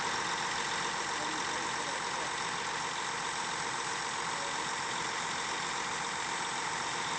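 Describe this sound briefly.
600 HP John Deere diesel power unit of a hydrostatically driven pump truck running steadily at a constant speed while it powers the hydraulic boom.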